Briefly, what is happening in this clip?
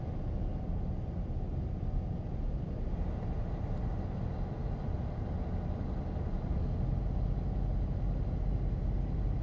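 Car driving at a steady speed: a steady low rumble of engine and road noise.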